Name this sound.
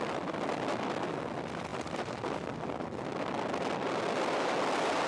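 wind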